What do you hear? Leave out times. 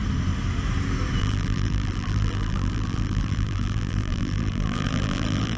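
Motorcycle engines running as a column of motorcycles rides slowly past, a steady low rumble with engine pitch rising and falling as bikes go by.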